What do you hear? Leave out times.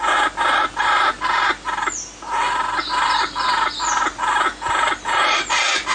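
Kookaburras calling in a laughing chorus.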